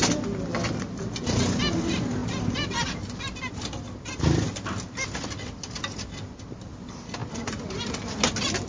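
A flock of zebra finches calling with many short, repeated nasal beeps, mixed with wing flutters.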